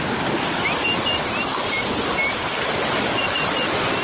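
Gentle surf on a sandy beach: small waves washing in and out in a steady hiss, with some wind on the microphone. A few short, faint, high chirps come and go over it.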